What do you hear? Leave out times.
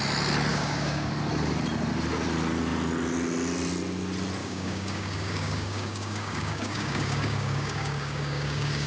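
Heavy trucks' diesel engines pulling away and driving.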